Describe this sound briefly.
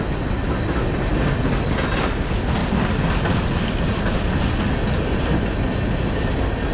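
Freight train of coal hopper cars rolling past: a steady rumble of steel wheels on rail with a clickety-clack over the joints, and a few sharp metallic clanks.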